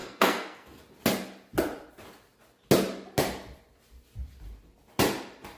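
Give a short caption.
Latex balloons popping one after another: a dozen or so sharp bangs in quick, irregular succession, each with a short room echo, with a couple of brief pauses.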